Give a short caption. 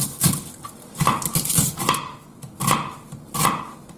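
Kitchen knife slicing an onion on a wooden cutting board.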